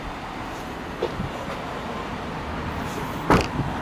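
A car's rear door is swung shut with a single loud thud about three and a half seconds in, over steady outdoor background noise, with a light click about a second in.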